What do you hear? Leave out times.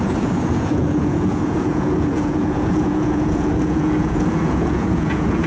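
Budapest tram running on its rails, heard from on board: a steady rumble of steel wheels on track with scattered clicks, and a low motor hum that comes and goes.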